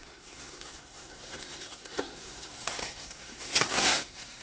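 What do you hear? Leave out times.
Clear plastic wrapping crinkling and rustling as it is handled and pulled off.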